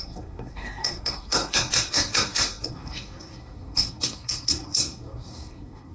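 Utensil clinking and tapping against a dish while cat food is being readied. There is a fast run of sharp clinks about one and a half to two and a half seconds in and another group of taps around five seconds.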